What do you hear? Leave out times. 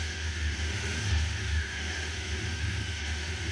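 Polaris snowmobile engine running steadily while riding across open snow, its pitch rising and falling slightly, under a steady hiss of wind and track noise.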